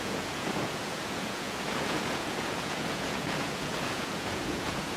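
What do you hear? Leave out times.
Steady rain falling on a wet street.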